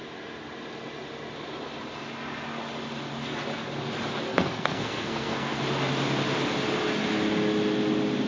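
Mariah SC21 cuddy boat's engine running at speed as the boat passes, with the rush of its hull and spray on the water; it grows louder toward the end. A brief knock about four seconds in.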